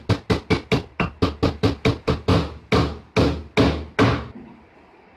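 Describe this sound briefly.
Hammer driving nails into the edge of a plywood board.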